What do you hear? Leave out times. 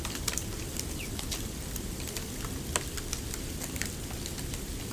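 Snow crunching and crackling: a continuous fine crackle with many scattered sharper clicks over a low rumble.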